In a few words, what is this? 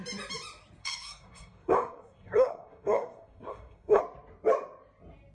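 dog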